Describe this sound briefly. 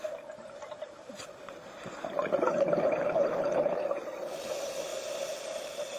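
Scuba diver breathing through a regulator underwater.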